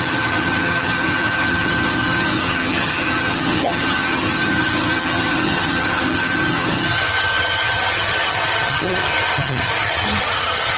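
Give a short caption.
Hand-held hair dryer blowing steadily, with a thin high whine over its hiss.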